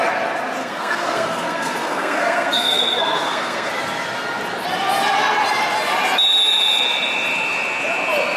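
Voices and chatter in a large gym hall, with two short high-pitched steady tones about two and a half and six and a half seconds in, the second one louder.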